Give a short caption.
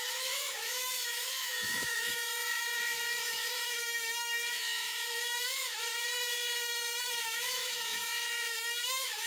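Coaxial copter's counter-rotating propellers and motors hovering with a steady whine.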